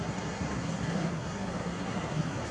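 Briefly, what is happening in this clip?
Airbus A220 on its takeoff roll at takeoff thrust, heard from the flight deck: a steady rush and rumble of its Pratt & Whitney PW1500G geared turbofans and wheels on the runway as it accelerates past 80 knots toward rotation.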